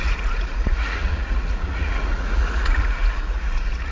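Wind rumbling on the microphone over water sloshing and lapping around a camera right at the sea surface.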